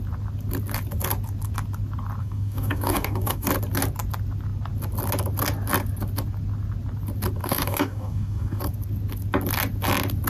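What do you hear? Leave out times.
Long-haired hamster gnawing a dry, crumbly piece of food.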